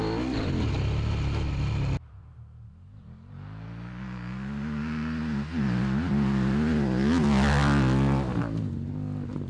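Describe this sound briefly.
2019 KTM 790 Adventure S's 799 cc parallel-twin through a full titanium SC-Project exhaust, revving hard and changing gear off-road, its pitch rising and falling over and over. It swells and fades several times as the bike comes near and moves away.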